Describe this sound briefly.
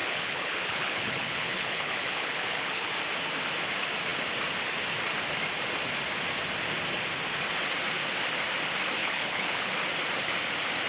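Heavy rain mixed with small hail pouring down onto clay roof tiles, a steady dense hiss.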